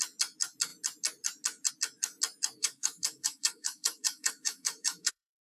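Rapid, even clock-like ticking, about five ticks a second, that cuts off suddenly about five seconds in.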